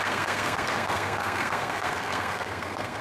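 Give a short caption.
Congregation applauding.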